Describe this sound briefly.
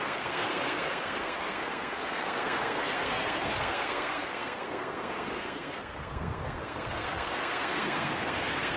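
Ocean surf.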